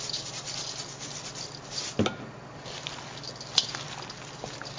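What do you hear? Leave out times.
Kitchen knife chopping on a cutting board.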